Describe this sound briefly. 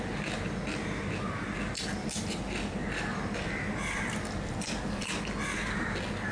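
Close-up eating sounds: crunching bites of raw cucumber slices and chewing, with sharp clicks of fingers and food against stainless steel plates, over a steady low hum.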